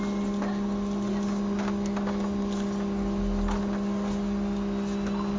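Cabin sound of a moving trolleybus: a steady electrical hum over low road rumble, with occasional short rattles.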